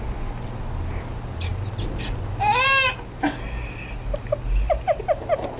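A baby's voice: a drawn-out whine that rises and falls about two seconds in, then a quick string of short squeals near the end.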